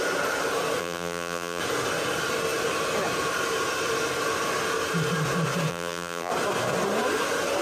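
Hair dryer blowing steadily, an even rushing hiss with a constant hum in it.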